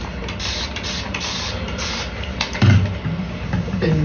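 A trigger spray bottle spritzing water onto hair to wet it, in several quick hissing sprays, followed by a single thump a little before the end.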